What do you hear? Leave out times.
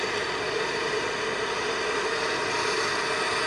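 Rough sea surf breaking and washing over the shore: a steady rushing noise without pauses.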